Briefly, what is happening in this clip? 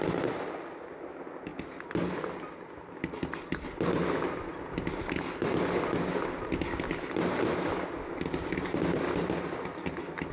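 Fireworks going off in a continuous barrage.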